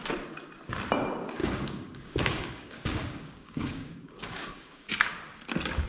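Footsteps on a concrete floor strewn with grit and debris, about three steps every two seconds, each with a short echo.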